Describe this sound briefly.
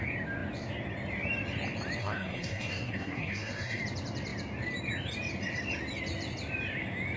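Dawn chorus of many songbirds singing and chirping at once.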